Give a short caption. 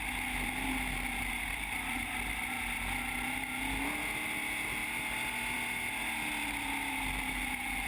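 Sprintcar's V8 engine heard on board at racing speed, its pitch rising and falling as the throttle comes on and off.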